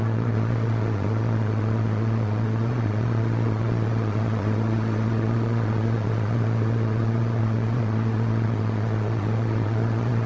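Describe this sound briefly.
Cockpit drone of a Beechcraft King Air 200's twin turboprop engines and propellers in steady cruise: a constant deep hum over an even rush of air.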